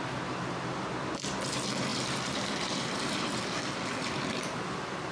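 A litre of water poured from a measuring jug in a steady stream into a large tub of liquid soap mixture. The pour starts suddenly about one and a half seconds in and stops a little before the end.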